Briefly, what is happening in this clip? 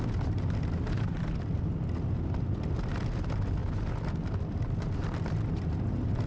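Cabin sound of a Volkswagen 1.9-litre turbodiesel car driving on a gravel road: a steady engine drone with tyre and gravel rumble, and scattered small clicks of stones against the car.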